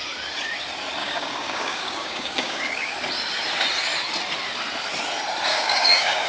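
Electric 1/8-scale RC buggies, among them a Tekno EB48, running laps on a dirt track: high motor whines rise and fall with the throttle over tyre noise on the dirt, loudest about five and a half seconds in.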